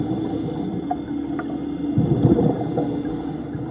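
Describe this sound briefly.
Underwater scuba breathing through a regulator.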